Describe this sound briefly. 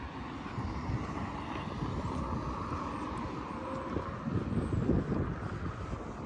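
A vehicle passing by.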